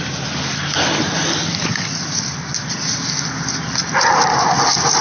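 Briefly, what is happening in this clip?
A German shepherd gnawing on a wooden stick as she rolls in the grass: irregular clicks, cracks and crunching of wood in her teeth, with brief rustles.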